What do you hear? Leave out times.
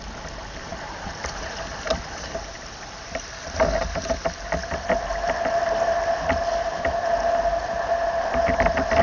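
Choppy water splashing and slapping against the hull of a sea kayak moving under sail, in irregular bursts.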